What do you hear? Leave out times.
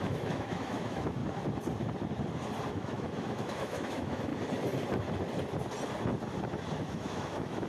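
An oncoming electric locomotive and its passenger coaches passing close on the next track, heard from a moving train. A loud, steady rush of wheels and air with fast clickety-clack over the rail joints.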